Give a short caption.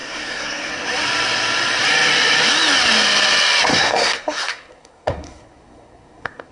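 Cordless drill boring a pivot hole through a 1¼-inch PVC end cap.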